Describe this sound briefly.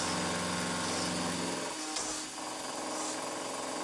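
A milling machine's spindle running while the cutter is fed along the top edge of a metal block, cutting a chamfer: a steady motor hum with a clear pitch.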